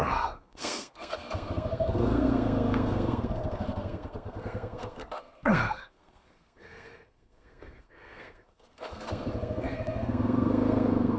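Yamaha XT250's single-cylinder four-stroke engine revving in uneven bursts under load on rough ground, falling to a low, pulsing idle for a few seconds midway before pulling again. Several sharp knocks stand out, the loudest about five and a half seconds in.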